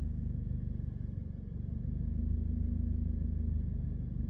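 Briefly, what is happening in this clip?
Car engine idling, heard from inside the cabin.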